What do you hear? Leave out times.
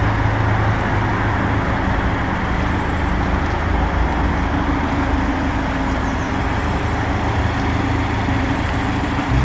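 Steady low hum of a running motor vehicle engine.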